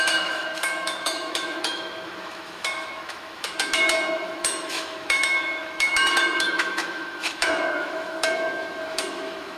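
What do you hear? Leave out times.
A stick run along the vertical bars of a metal railing.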